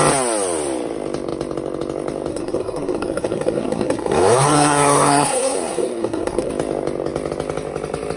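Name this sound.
chainsaw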